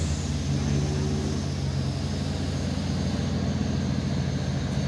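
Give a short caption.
Diesel engines of river tugboats towing barges, running under load with a steady heavy drone.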